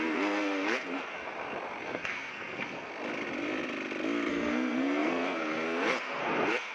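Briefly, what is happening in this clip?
KTM 380 two-stroke dirt bike engine revving up and dropping back again and again as it accelerates and shifts under load, over a steady rush of wind and track noise.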